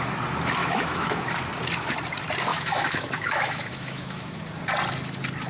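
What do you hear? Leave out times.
Small Honda engine on a mini hand tractor running steadily, with water and mud splashing and sloshing as the tractor and harrow move through a flooded rice paddy.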